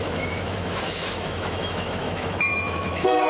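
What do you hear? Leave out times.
Empty crude-oil tank cars rolling past with steady wheel clatter and clicking over rail joints. A Union Pacific SD70M diesel locomotive sounds its multi-chime air horn.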